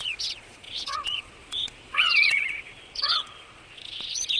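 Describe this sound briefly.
Birdsong in woodland: several small birds chirping and whistling.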